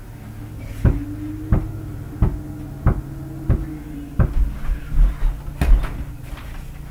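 A mini basketball being dribbled on a carpeted floor, a dull thump about every two-thirds of a second, with heavier footfalls and scuffling about four to six seconds in.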